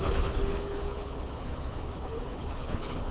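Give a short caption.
Heuliez GX 327 city bus idling at a stop, its engine a steady low rumble.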